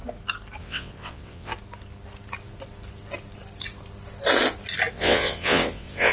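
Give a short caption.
Close-miked eating sounds of rice noodles: wet chewing and small mouth clicks.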